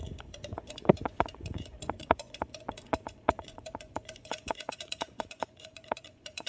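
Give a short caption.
A spoon clinking and knocking against the inside of a clear plastic tumbler while water and activator powder are stirred until the powder dissolves.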